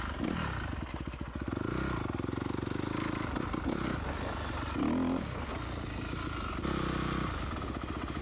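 Dirt bike engine running while being ridden, revving up and falling back several times.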